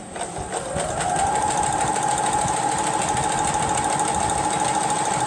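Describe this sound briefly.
Electric sewing machine starting up after a click.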